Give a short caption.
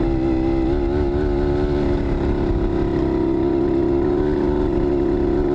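Bicycle-mounted "China girl" two-stroke tightcase engine with a 21 mm PHBG carburettor, running steadily under load. Its pitch wavers up and down several times as the throttle is worked through deep snow.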